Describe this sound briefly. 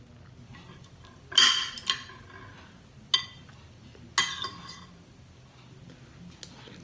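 Metal spoon and fork clinking and scraping against a plate and a soup bowl while eating: a handful of sharp, separate clinks with a short ring.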